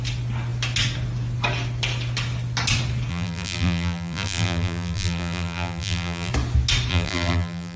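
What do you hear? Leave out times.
Light, irregular taps and clicks of a golden retriever puppy's paws against a mirrored closet door and the wood floor.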